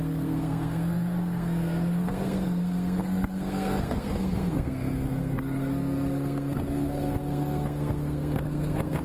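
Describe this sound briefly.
Race car's engine heard from inside the cabin under hard acceleration.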